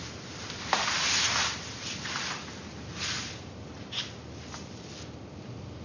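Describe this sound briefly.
Rustling of a long, heavy embroidered gown and soft footsteps as a woman walks across a room.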